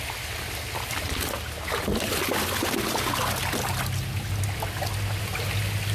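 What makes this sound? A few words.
pond water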